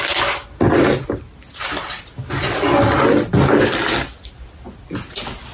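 Red crinkle paper shred rustling and crunching in several short bursts as it is pushed down by hand between items packed into a small metal truck. There is one sharp little click near the end.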